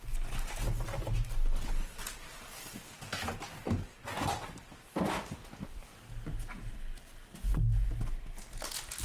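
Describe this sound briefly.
Trading cards and their paper packaging handled on a tabletop: rustling and crinkling as stacks of cards are picked up and sorted.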